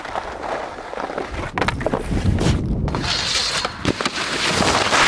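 Skis sliding on packed snow into a rail, heard through the skier's own body-worn microphone. A few knocks come through, then a louder scraping hiss over the last couple of seconds as the skis slide along the metal stair handrail.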